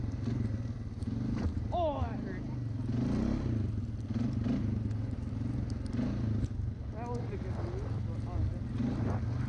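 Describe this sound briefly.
ATV (four-wheeler) engine running under load while being ridden, its revs rising and falling several times with the throttle.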